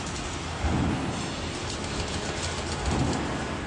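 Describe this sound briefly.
Machinery running steadily.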